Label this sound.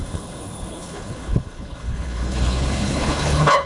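road traffic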